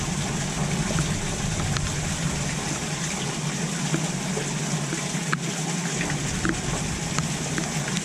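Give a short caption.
Steady rush and trickle of rainwater running into a roadside culvert drain, under a low outdoor rumble.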